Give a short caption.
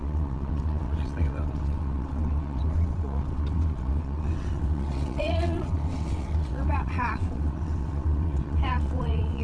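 Pickup truck driving slowly, a steady low engine and tyre rumble heard from inside the cab.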